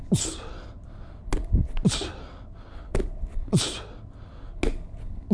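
Medicine ball slapping into the hands on each catch, each followed by a sharp hissing exhale with a short grunt falling in pitch as it is thrown back. The slap and breath repeat about every second and a half to two seconds, with four breaths in all.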